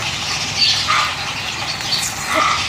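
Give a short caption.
Scattered short, high chirps and squeaks from animals, over a faint steady low hum.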